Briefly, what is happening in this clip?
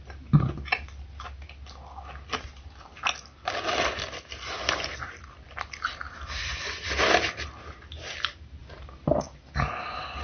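Close-up mouth sounds of someone eating an English muffin with peanut butter and honey: scattered chewing smacks and clicks.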